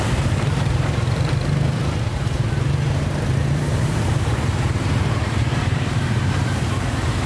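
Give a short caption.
Steady street traffic: motorbikes and cars passing, with a constant low engine hum.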